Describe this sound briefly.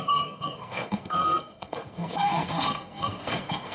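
Nanny goat licking and nuzzling her wet newborn kids in straw: irregular rustling and licking noises.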